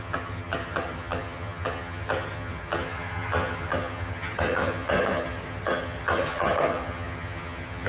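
Marker pen tapping and clicking on a writing board as words are written by hand: a string of short, irregular ticks, coming faster for a few seconds after the middle. A steady low electrical hum runs underneath.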